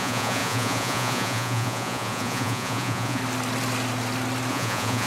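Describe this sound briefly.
Motor yacht's engine running with a steady low drone, under a hiss of wind and water.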